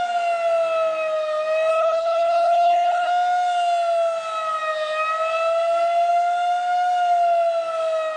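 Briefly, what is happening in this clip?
Federal Signal 2001-SRNB rotating electromechanical siren sounding a fast wail.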